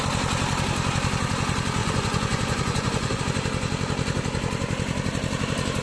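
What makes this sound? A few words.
power tiller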